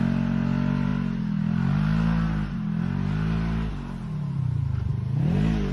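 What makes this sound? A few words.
UTV engine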